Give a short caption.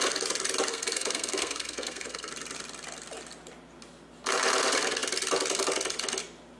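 Coiled-spring door stopper being flicked again and again.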